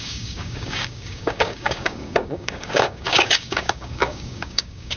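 Cardboard product box being opened by hand: a string of short clicks and rustles as the flaps and tab are pulled, starting about one and a half seconds in and loudest about three seconds in.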